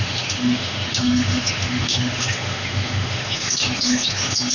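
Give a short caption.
Samosas deep-frying in hot oil.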